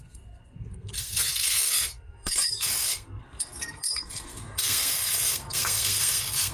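Aerosol can of brake parts cleaner spraying onto a small metal bracket in four short hisses, with a sharp click about two and a half seconds in.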